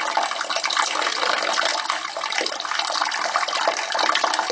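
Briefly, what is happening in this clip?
A man urinating into a toilet bowl: a steady splashing stream of urine into water that tails off and stops.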